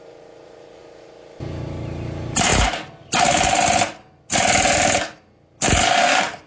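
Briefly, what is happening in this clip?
Pneumatic impact wrench hammering in five short, loud bursts to unscrew a water heater's sacrificial anode rod, seized too tight to break loose by hand.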